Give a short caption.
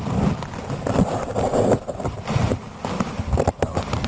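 Handling noise from a camera sealed in a balloon payload box as it is picked up and moved: irregular bumps, knocks and rubbing, with voices nearby.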